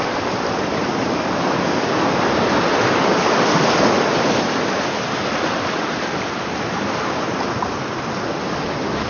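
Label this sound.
ocean waves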